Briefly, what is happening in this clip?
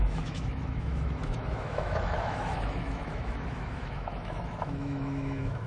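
Steady low vehicle hum inside a pickup cab, with a few short clicks and rattles as plastic center-console lid parts are handled.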